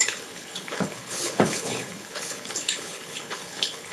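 Scattered light clinks and scrapes of utensils against bowls and a tabletop hotpot, with some liquid stirring in the broth.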